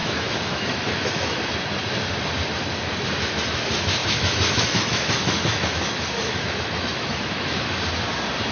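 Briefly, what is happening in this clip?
Railroad tank cars of an oil train rolling past close by: a steady rumble of steel wheels on rail, with repeated clicks as the wheel sets cross rail joints.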